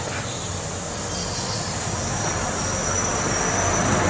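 Background noise that slowly grows louder, with a faint, high, steady insect trill coming in about halfway through.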